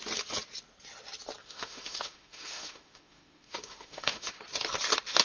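Banknotes and a clear plastic binder pouch rustling and crinkling as the notes are handled and slid into the pouch. The rustles come at the start, fade in the middle, and pick up again in the second half.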